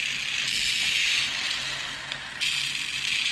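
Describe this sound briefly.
Tiny glass seed beads pouring and rattling out of small plastic bags into a clear plastic compartment bead box, with the bags crinkling. It is a continuous hissy rattle that jumps abruptly in loudness several times.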